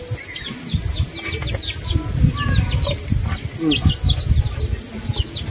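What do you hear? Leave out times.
Chickens calling: a rapid stream of short, falling peeps with a few lower clucks, over a steady high-pitched hum and a low rumble.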